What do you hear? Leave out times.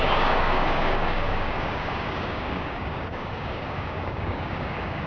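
Steady background noise of an analogue field tape, hiss with a low hum underneath.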